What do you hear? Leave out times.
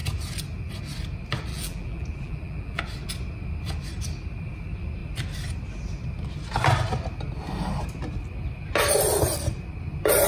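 Kitchen knife tapping on a bamboo cutting board in light, irregular cuts while dicing tomatoes.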